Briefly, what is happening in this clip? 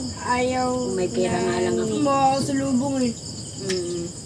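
Crickets chirring steadily, a continuous high pulsing trill, with people's voices talking on and off over it.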